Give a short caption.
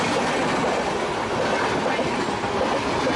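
Express train's passenger coaches rolling past close by at speed, their wheels running over the rails.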